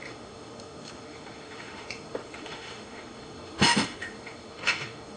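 A white plate with a fork on it set down on a kitchen counter: a loud clatter of crockery and metal about three and a half seconds in and a second, smaller clink a second later. Quiet scattered clicks of cutlery come before.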